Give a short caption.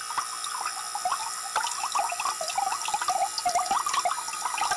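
Water gushing from the plastic outlet tube of a small homemade DC motor water pump and splashing onto wet ground, over a steady faint hum.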